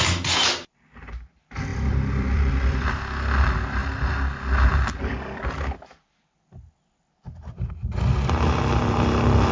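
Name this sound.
power drill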